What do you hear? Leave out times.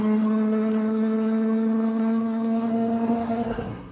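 Rally car engine heard from on board, revving up and down in quick gear changes.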